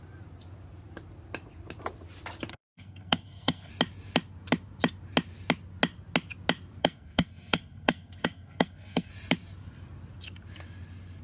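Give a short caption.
A wooden stake being driven into the ground with a wooden stick.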